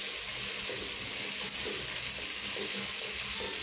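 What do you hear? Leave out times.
Chopped onions, green chillies and capsicum sizzling steadily in hot oil in a pot while a wooden spatula stirs them, scraping through the vegetables.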